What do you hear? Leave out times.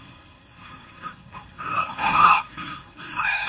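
Waterfowl calling.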